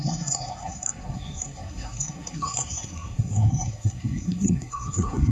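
Insects chirping steadily in the grass, a high chirp about three times a second. Low gusts of wind rumble on the microphone in the second half.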